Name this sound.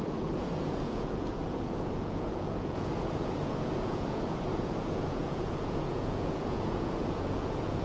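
station platform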